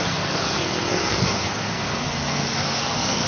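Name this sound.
RC helicopter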